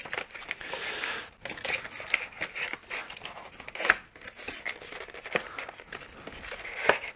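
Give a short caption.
Small cardboard boxes being handled and folded closed.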